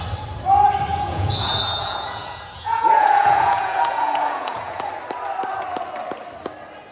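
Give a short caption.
Players' shouts and cheers ringing round a large gym.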